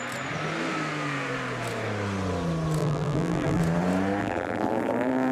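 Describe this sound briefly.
Racing-car engines revving hard and falling back over and over as the cars accelerate and brake between slalom cones, with tire noise.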